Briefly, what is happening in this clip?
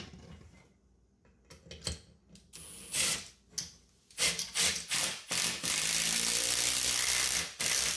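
Milwaukee M18 cordless impact tool driving lag bolts through a TV wall mount into pre-drilled holes in a wall stud.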